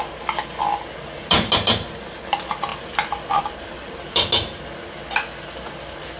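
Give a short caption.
Spoon clinking and knocking against a stainless steel cooking pot as tomato paste is added.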